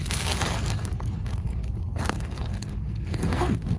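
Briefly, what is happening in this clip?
Wood fire burning in a small titanium twig stove, hissing and crackling with scattered pops.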